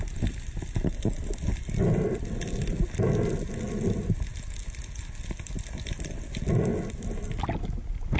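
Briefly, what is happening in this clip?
Muffled underwater noise through an action camera's waterproof housing.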